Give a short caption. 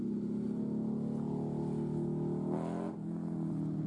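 Motorcycle engines running loudly as the bikes ride past on the road.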